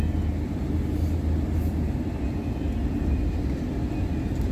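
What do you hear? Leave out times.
Steady low rumble of a car driving along a road, without a break.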